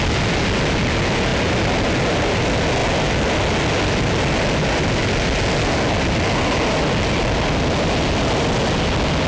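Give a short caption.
RS-25 liquid-hydrogen/liquid-oxygen rocket engine firing at steady thrust during a hot-fire test: a loud, unbroken roar of exhaust noise that holds level throughout.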